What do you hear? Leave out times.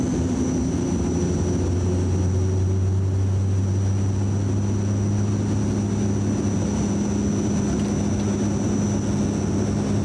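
Cabin drone of a DHC-8 Q400's Pratt & Whitney PW150A turboprops and six-bladed propellers.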